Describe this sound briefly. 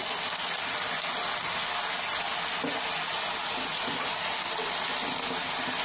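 Mutton pieces sizzling in oil in a metal pan, with a steel spoon clicking against the pan now and then as they are stirred; the meat's own water has cooked off and it is now frying in the released oil.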